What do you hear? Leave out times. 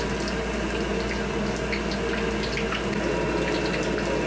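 Whole batter-coated eggplants deep-frying in a wok of hot oil.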